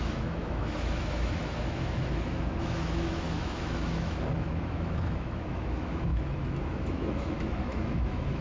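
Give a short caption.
A loud, steady machine noise runs through the shop the whole time, with a few light metallic clicks and taps from hand tools as a brake caliper and its bolts are fitted.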